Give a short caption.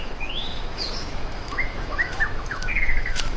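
Birds calling and chirping over a steady low background.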